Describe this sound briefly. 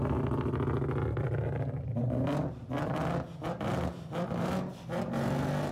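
ProCharged S550 Mustang GT's 5.0 V8 with full headers and straight-piped exhaust, running loud as it drives alongside.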